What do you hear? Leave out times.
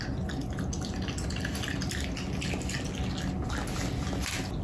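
A raccoon eating wet avocado chunks: a run of faint, quick wet clicks and smacks of chewing and handling the food.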